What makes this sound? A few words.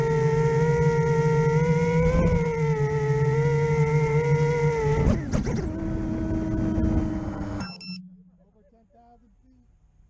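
model aircraft motor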